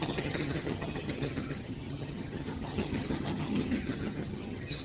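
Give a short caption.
Double-stack intermodal container train rolling past at speed: a steady rumble of steel wheels on rail, broken by scattered clicks as the wheels cross rail joints.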